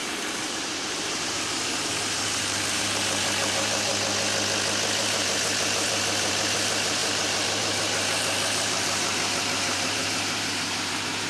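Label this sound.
diesel engine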